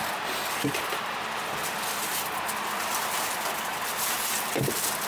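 Steady wind noise outdoors, with a few knocks as purchases are set down in a car boot: one about half a second in and two near the end.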